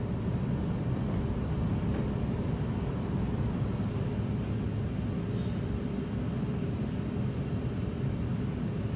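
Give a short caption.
Steady, deep engine and airflow noise of an Airbus A330 heard inside the passenger cabin as the airliner climbs out after takeoff.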